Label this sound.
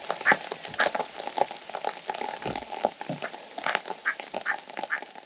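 duck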